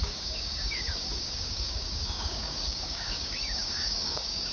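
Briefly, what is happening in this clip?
Outdoor nature ambience.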